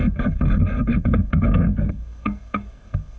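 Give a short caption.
Lineman climbing a wooden utility pole: sharp knocks and clicks from climbing gear and the fall-restriction strap's hardware against the wood.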